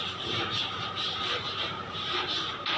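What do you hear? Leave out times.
Chalk writing on a chalkboard: faint scratching strokes.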